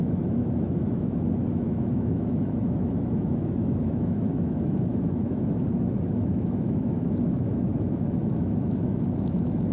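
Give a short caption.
Steady rumble and hum inside the cabin of a Boeing 777-300 airliner.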